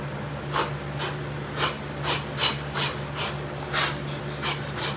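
Short, sharp hissing exhalations, one with each punch, as a boxer shadowboxes a fast combination: about a dozen quick bursts, irregularly spaced.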